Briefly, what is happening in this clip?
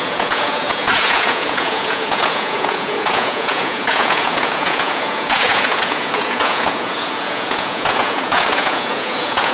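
Fireworks going off: an irregular run of sharp bangs and crackling pops, a dozen or more loud reports with smaller ones between.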